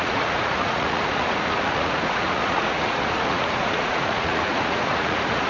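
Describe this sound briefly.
Mountain river rushing over rocks.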